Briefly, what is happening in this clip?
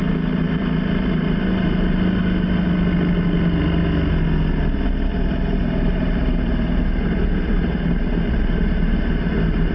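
BMW R1200GS boxer-twin engine running at a steady cruise, heard from on board the moving motorcycle.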